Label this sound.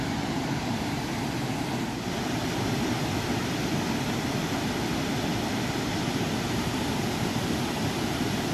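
waterfall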